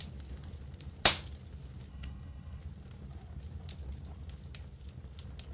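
Wood fire crackling with scattered small pops over a low steady rumble, and one loud sharp snap about a second in.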